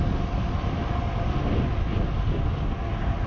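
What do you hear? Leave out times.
E-bike riding along a paved road: steady wind rushing over the microphone with tyre noise, and a steady whine from the bike's motor.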